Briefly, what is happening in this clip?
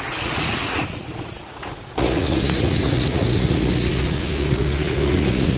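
Motorcycle engine running while riding, its pitch climbing and falling with throttle and gear changes, over wind noise on the microphone.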